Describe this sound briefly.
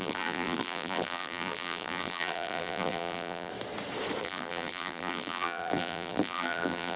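Bark being scraped off a felled log with a cut-down spade.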